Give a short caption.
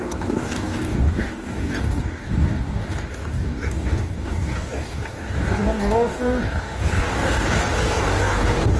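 Uneven low outdoor rumble.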